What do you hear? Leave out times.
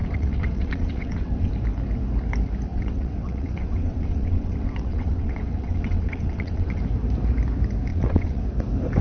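Domestic cat lapping water from a eufy pet water fountain: quick, steady laps over the trickle of water running down the fountain's stainless-steel top.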